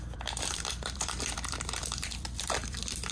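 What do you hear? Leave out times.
Foil wrapper of a Pokémon trading card booster pack being torn open and pulled apart: dense, irregular crinkling and crackling.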